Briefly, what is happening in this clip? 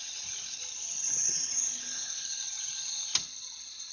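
Lego Technic bucket wheel excavator running: its electric motors and plastic gears and conveyor belts whir steadily, high-pitched, with scattered clicks and rattles and a few sharper clicks.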